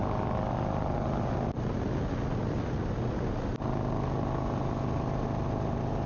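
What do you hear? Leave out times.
Harley-Davidson Road Glide's Milwaukee-Eight V-twin accelerating hard.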